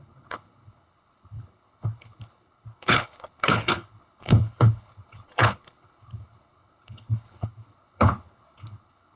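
Tarot card decks and their cardboard boxes handled on a hard desktop: a run of irregular clicks and taps, the sharpest between about two and a half and five and a half seconds in and once more near the end.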